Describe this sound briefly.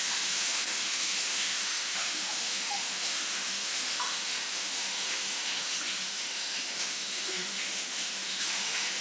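Water running from a kitchen tap, a steady rushing hiss, to add water for parboiling rice.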